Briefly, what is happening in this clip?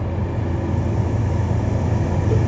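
Diesel locomotive-hauled train approaching and running past, growing steadily louder, with a low engine drone underneath.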